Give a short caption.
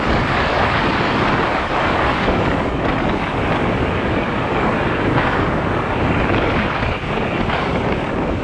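Wind rushing over the microphone as a Teverun Fighter Supreme 7260R electric scooter rides at speed in its third speed mode.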